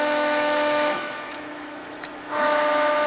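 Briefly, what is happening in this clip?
Hydraulic pump and ram of a Cincinnati 230-ton CNC press brake whining as the machine is cycled through repeated strokes.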